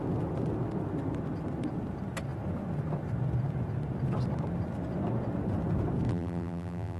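Low, steady road and engine rumble inside a car's cabin while driving, easing off slightly near the end.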